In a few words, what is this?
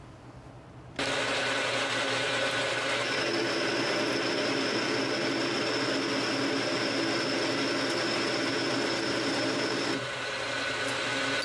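metal lathe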